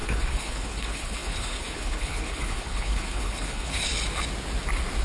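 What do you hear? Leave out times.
Wind rumbling on the microphone.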